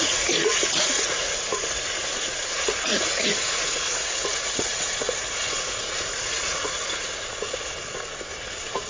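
Chopped tomatoes and onions sizzling in hot oil in a steel pot over a wood fire, with a wooden spoon scraping and knocking against the pot as they are stirred. A few metal knocks near the end as another pot is set on top as a lid.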